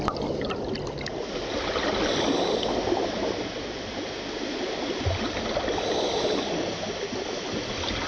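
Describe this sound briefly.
Water rushing and splashing: a continuous noisy wash.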